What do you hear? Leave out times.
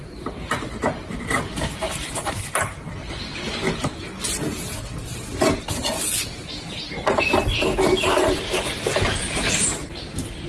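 Hands handling an amplifier's metal case and plugging RCA cable plugs into its rear input jacks.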